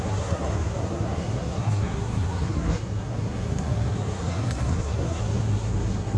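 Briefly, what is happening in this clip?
Stream water pouring over a small concrete weir into a churning pool below: a steady, loud rush of white water.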